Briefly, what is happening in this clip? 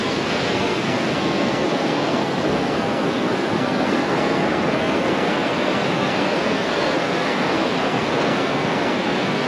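Ocean surf breaking and washing up a sandy beach: a steady rush of waves that swells now and then as a wave comes in.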